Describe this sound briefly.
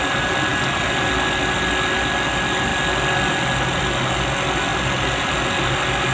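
Steady background hum and hiss that holds at an even level with no distinct events, under a faint, thin, high steady tone.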